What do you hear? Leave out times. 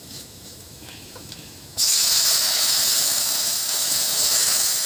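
A spatula scraping and clacking in a metal kadai of frying onions and spices.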